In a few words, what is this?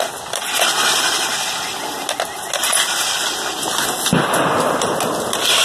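RC car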